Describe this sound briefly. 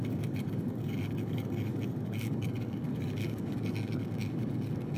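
Steady cabin noise of a jet airliner in flight: a low, even roar of engines and airflow, with light clicking and rattling throughout.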